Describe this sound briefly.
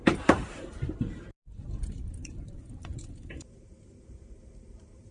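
Fresh huangjing (Polygonatum) rhizomes knocking and clattering as a heap of them is tipped from a wooden tub into a wooden steamer.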